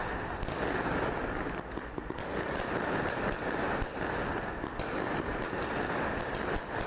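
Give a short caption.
Strings of firecrackers going off in a continuous dense crackle, with louder bangs scattered through.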